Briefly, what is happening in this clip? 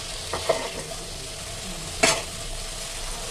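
Soya chilli sizzling in a kadai on a lit gas burner while a steel spoon scoops it onto a steel plate. A steady frying hiss.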